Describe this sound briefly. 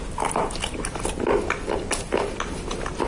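Close-miked chewing of a mouthful of wet clay paste mixed with sandy clay, with many sharp crunchy clicks and wet mouth sounds.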